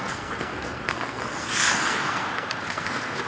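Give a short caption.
Hockey skate blades carving on rink ice.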